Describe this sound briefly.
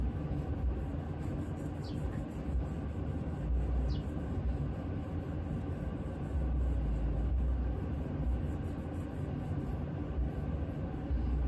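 Green abrasive pad rubbed over the steel of a Remington 1100 shotgun during home cold bluing: a faint, steady scrubbing with soft low bumps.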